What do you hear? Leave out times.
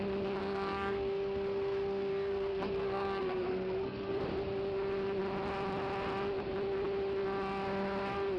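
A radio-controlled model plane's motor and propeller running at a steady high pitch, heard from on board with wind rushing over the airframe.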